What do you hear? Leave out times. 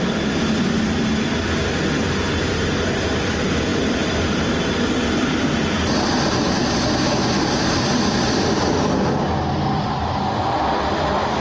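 F/A-18 jet's twin turbofan engines running loud and steady on a carrier deck, heard from inside the cockpit.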